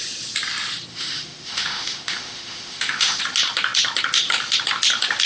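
Aerosol spray-paint can hissing in short spells as paint is sprayed onto a skateboard deck. About two and a half seconds in it gives way to the fast clicking rattle of the can's mixing ball as the can is shaken, about seven or eight clicks a second.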